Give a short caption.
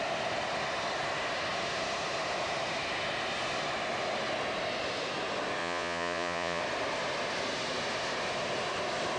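AV-8B Harrier's Rolls-Royce Pegasus turbofan running at high power to hold the jet in a hover: a loud, steady jet noise with faint tones that slowly drift up and down.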